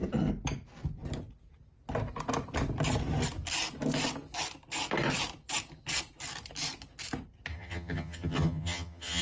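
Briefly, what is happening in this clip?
Socket ratchet clicking in quick runs of strokes, broken by short pauses, with a couple of louder knocks, as fasteners on a chainsaw are undone to get at its carburettor.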